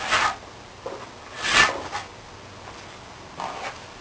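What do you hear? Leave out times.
Pencil and steel square rubbing on a plywood panel while layout lines are marked: a handful of short scraping strokes.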